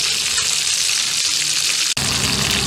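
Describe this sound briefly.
Chicken pieces deep-frying in hot oil in a wok.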